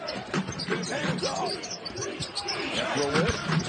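A basketball being dribbled on a hardwood court during live play, sharp repeated bounces, with voices in the arena over it.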